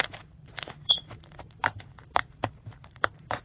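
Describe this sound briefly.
Slime being pressed, folded and pulled by hand, giving irregular sharp clicks and pops over a faint low hum.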